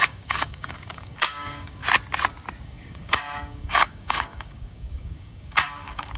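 Plastic toy pump-action shotgun being cycled and dry-fired three times. Each time the slide is racked back and forward with two short plastic rasps, followed by a sharp click that rings briefly.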